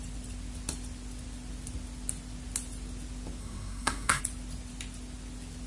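Clear slime being pressed and poked with fingertips on a glass plate, giving an irregular scatter of faint, small sharp clicks and pops, the loudest pair about four seconds in.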